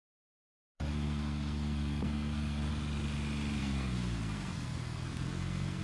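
Silence for about the first second, then a small engine running steadily nearby, its pitch dropping a few seconds in as it slows down. A faint click about two seconds in.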